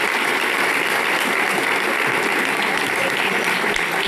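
Large seated audience applauding: dense, steady clapping that thins near the end into a few separate claps.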